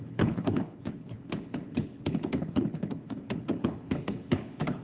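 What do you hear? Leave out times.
Kitchen handling noise.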